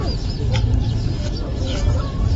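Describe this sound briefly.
Chickens clucking.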